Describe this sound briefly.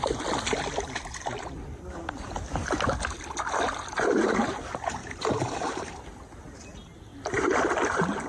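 A hooked rainbow trout splashing and thrashing at the water's surface while a spinning reel is cranked to bring it in, with a couple of sharp knocks from handling the rod.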